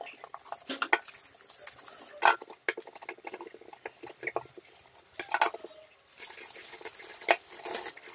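Scrubbing a stainless steel kitchen sink with a soapy sponge and scrubber: scattered clicks and knocks against the steel basin. Tap water starts running into the sink near the end.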